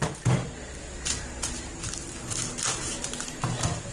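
Garlic cloves crushed under the flat of a large knife on a plastic cutting board: a few sharp knocks of blade and hand on the board, the loudest under half a second in and another about two and a half seconds in.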